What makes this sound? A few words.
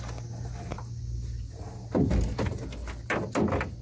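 boat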